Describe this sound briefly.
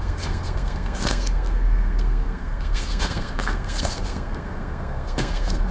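Pages of a softcover book being turned and flipped by hand: paper rustling and page flicks.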